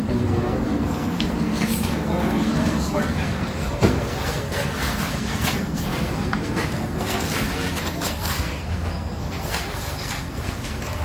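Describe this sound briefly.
Indistinct voices of several people talking in the background.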